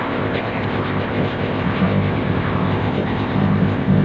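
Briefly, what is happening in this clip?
A small handheld rotary tool with a sanding drum runs steadily against a steel rail, grinding off the rust and grime.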